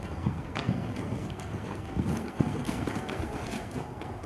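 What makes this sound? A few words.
horse hooves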